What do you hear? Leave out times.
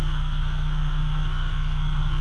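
Diesel engine of a B-double tipper semi-trailer truck running steadily, a loud low hum.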